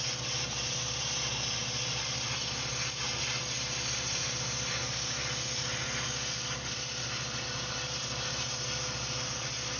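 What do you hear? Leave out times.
Angle grinder cutting through sheet steel: a steady, loud grinding hiss over the motor's constant whine.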